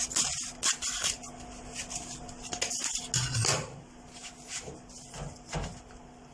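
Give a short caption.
A thin sheet being peeled off by hand: faint rustling and crackling with small clicks.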